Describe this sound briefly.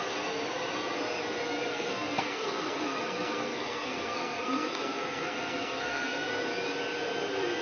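A running 3D printer: a steady fan whir, with stepper-motor tones that glide slowly up and down as the axes move.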